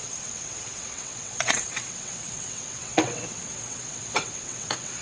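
Crickets trilling steadily at a high pitch, with a few light clicks scattered through.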